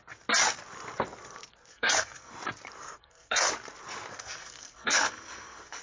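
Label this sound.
pickaxe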